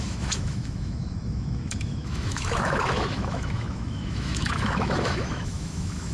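A paddle being stroked through calm lake water beside a stand-up paddle board: two swishing, splashing strokes about two seconds apart, over a low steady rumble.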